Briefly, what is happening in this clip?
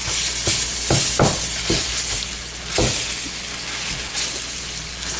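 Pan gravy sizzling and bubbling in a frying pan while a utensil knocks and scrapes against the pan, breaking a fried burger patty into chunks.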